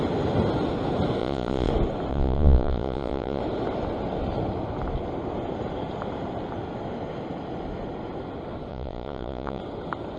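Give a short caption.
Sea surf washing and surging over a rocky shoreline.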